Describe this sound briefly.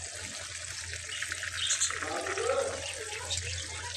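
Battered fish pieces deep-frying in hot oil in a karahi: steady sizzling and bubbling with scattered crackles, over a steady low hum.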